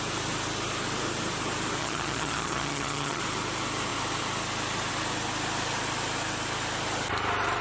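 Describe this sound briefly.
Predator 420cc gas-engine pressure washer (4,400 PSI) running steadily at full throttle while its wand blasts water at a vinyl fence. Its tone shifts abruptly a few times.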